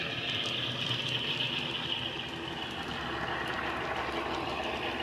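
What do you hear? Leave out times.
Model Class 52 Western diesel-hydraulic's DCC sound decoder playing its engine sound through an EM2 speaker as the loco passes.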